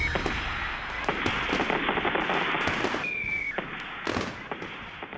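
Fireworks display crackling and popping with many quick bursts, with a short falling whistle twice, the crackle fading away toward the end.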